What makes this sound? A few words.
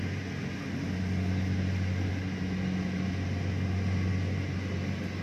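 combine harvester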